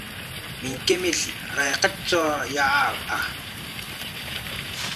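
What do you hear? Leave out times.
Steady crunching and scraping of a reindeer sledge caravan moving over snow: wooden sledge runners and hooves on the snow crust.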